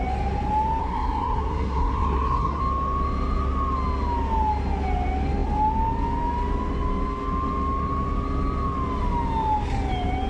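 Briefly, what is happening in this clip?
Ambulance siren wailing.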